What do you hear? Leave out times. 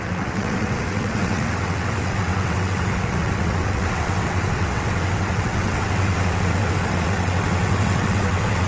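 A river barge's diesel engine droning steadily as the barge passes, over the rushing of water from its bow wave.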